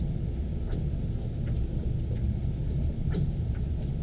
Chuncheon Lake Ice Formation, Gangwon-do, South Korea - Chuncheon Lake Ice Formation
Chuncheon Lake Ice Formation. When the temperature suddenly fell in late January the Chuncheon Lake froze over entirely. The ice rapidly became thick enough for people to walk onto and start skating or ice fishing. Over the first few days the ice was forming rapidly and some incredible acoustic phenomena from the heaving and splitting of ice sheets could be heard echoing around the lake basin area.
23 January 2016, 13:00